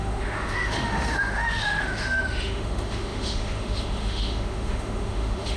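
A rooster crows once, starting about half a second in and lasting about two seconds. Under it run small repeated crunches of rabbits chewing leafy greens and carrot.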